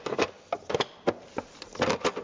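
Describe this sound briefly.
Plastic outer timing cover of a Volvo 850 engine being pushed and snapped into place by hand, a quick irregular string of plastic clicks and knocks.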